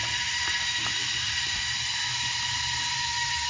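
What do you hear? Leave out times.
Steady background hiss with a low rumble and a faint high steady whine, broken only by a few faint ticks.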